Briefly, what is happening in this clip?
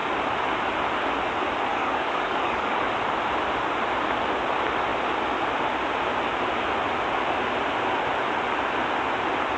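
Rain falling steadily: an even, unbroken hiss.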